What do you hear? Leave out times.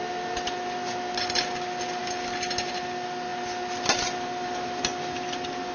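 Scattered metallic clicks and clinks of bolts and fasteners being handled and tightened as a steel adapter plate is bolted onto an engine stand's mounting head.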